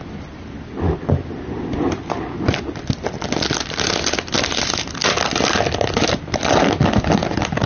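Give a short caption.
Foil Magic: The Gathering booster pack wrapper being torn open and crinkled by hand as the cards are pulled out.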